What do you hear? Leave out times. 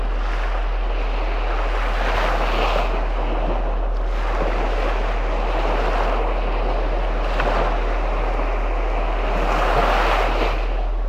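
Small sea waves breaking and washing up on a sandy shore.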